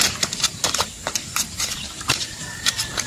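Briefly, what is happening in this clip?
A live fish flopping on an asphalt road, its body slapping the tarmac in irregular sharp slaps.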